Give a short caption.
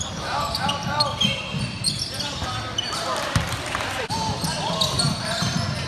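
Basketball game in a gym: a basketball bouncing on the hardwood court, with sharp knocks throughout, sneaker squeaks, and the voices of players and spectators echoing in the large hall.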